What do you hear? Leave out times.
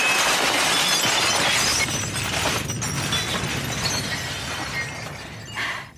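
Football stadium crowd roaring and cheering after a goal, dying away steadily to almost nothing.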